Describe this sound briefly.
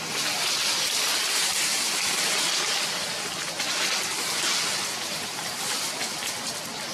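Leaves and dry leaf litter rustling and crackling.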